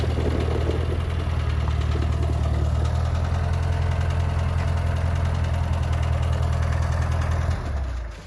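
Farm tractor's diesel engine idling steadily with a low, even drone, fading out near the end.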